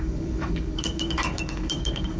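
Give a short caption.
Billiard balls clicking together on a keglebillard table.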